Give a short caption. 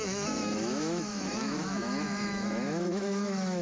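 Two-stroke 85 cc motocross bike engine, heard up close from the rider's helmet, revving hard and dropping back over and over, its pitch rising and falling through the whole stretch.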